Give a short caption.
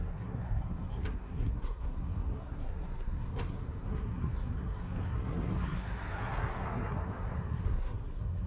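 Street traffic heard from a moving bicycle: a steady low wind rumble on the microphone.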